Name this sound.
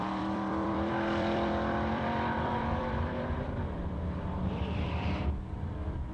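car engine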